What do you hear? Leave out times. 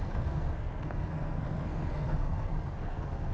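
Steady low rumble of wind buffeting the microphone of a camera on a moving bicycle, with a fainter rushing hiss above it.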